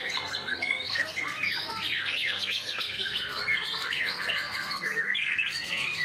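White-rumped shama (murai batu) singing: a fast, unbroken stream of short sweeping whistles, chirps and harsh notes.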